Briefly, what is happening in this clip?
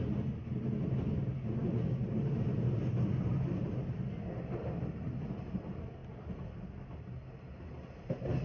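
117-series electric train heard from inside the driver's cab as it runs through station trackwork: a steady low rumble with the wheels clicking over rail joints and points.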